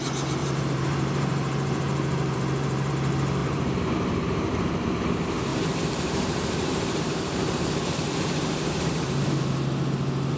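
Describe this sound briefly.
Helicopter in steady flight, heard from inside the cabin: a continuous engine and rotor drone with a steady low hum that drops out briefly a few times.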